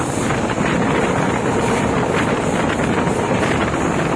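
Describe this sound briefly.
Passenger train in motion: a steady running noise of the LHB-coached Duronto Express, with wind rushing over the microphone.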